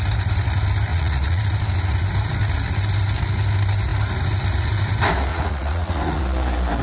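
Drag racing cars' engines, very loud at the start line, with a sudden sharp burst about five seconds in as they launch down the strip.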